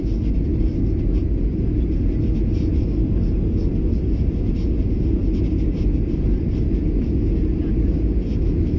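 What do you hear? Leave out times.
Loud, steady cabin rumble of a Boeing 737-800 descending on approach: engine and airflow noise heard from a window seat over the wing.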